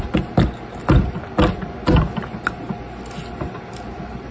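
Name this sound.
table tapping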